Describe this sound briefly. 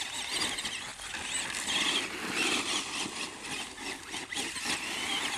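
Traxxas Stampede XL-5 RC monster truck's brushed electric motor whining, its pitch sweeping up and down as the throttle is worked, over the noise of the tyres on dirt and gravel.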